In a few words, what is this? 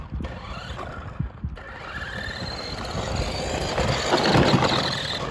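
RC car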